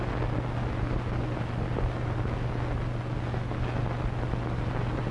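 Background noise of an old film soundtrack: a steady low hum under a constant hiss, with a light scattering of crackles, starting abruptly.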